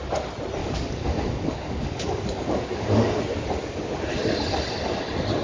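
TransPennine Express Class 350 Desiro electric multiple unit passing close along the platform: a steady low rumble with sharp clicks of wheels over rail joints and points. About four seconds in, a high steady squeal sets in as the wheels take the curve.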